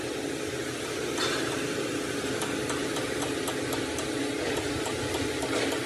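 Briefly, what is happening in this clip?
A motor or engine running steadily, with a few sharp metallic knocks.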